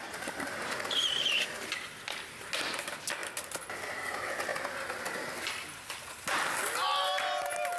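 Skateboard wheels rolling on concrete, then a sharp clack of the board landing about six and a half seconds in as a skater jumps a stair set, followed by voices shouting.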